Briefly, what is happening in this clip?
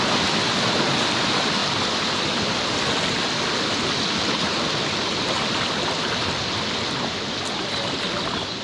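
Rushing river water with wind noise on the microphone.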